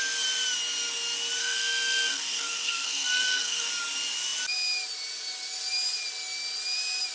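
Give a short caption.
Router with a flattening bit cutting across an end-grain cutting board on a sled: a high whine that wavers in pitch as the bit cuts under load.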